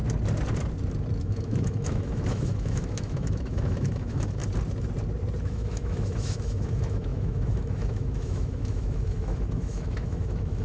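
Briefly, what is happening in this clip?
A car driving slowly down a rough gravel track, heard from inside the cabin: a steady engine and tyre rumble with scattered knocks and rattles from the rough surface.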